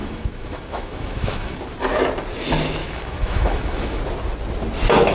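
Handling noise of small tools at a workbench: soft rubs and rustles, with one short, sharper noise about five seconds in.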